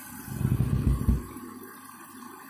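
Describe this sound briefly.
Candy front-loading washing machine on a delicates wash, drum turning with shoes in soapy water.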